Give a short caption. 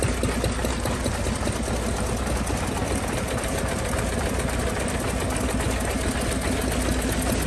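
Vintage stationary engines running in the open.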